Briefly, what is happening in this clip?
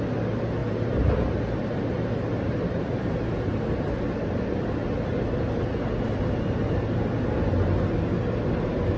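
Steady ventilation hum of a stopped New York City subway car, opening on the last tone of the door chime.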